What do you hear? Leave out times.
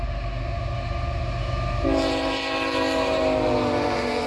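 Diesel freight locomotive passing close at speed: its engine rumbles.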